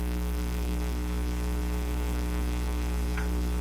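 Steady electrical mains hum with a stack of even overtones, unchanging throughout, and one faint short high blip about three and a half seconds in. The paint pouring itself is not heard.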